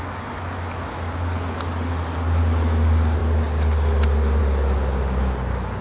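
A low, steady hum that grows louder about two and a half seconds in and eases off near the end, with a few faint clicks.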